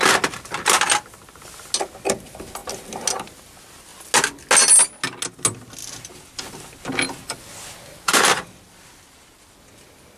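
Metal clinks, knocks and scrapes of tools and a brass workpiece being handled on a stopped mini lathe, as the bar is taken out of the three-jaw chuck. The sounds come in irregular clusters, the loudest near the start, about halfway and shortly before the end, then die away to room noise.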